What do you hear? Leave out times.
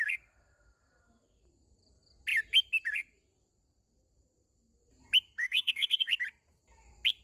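Red-whiskered bulbul singing.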